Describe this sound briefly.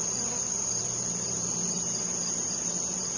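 Honeybees buzzing around an open hive, a colony stirred up by smoke, over a steady high-pitched insect trill.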